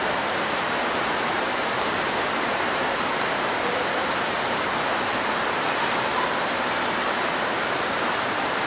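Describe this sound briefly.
A steady, even rushing hiss that does not change, with no distinct events.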